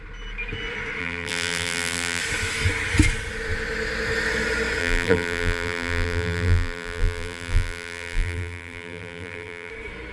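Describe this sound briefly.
A flatbed tow truck runs with a steady mechanical hum.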